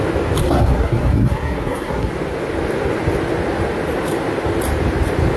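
A dog licking and lapping ice cream from a steel bowl, with faint short clicks throughout and two dull knocks about half a second in, half a second apart. A steady fan-like hum runs underneath.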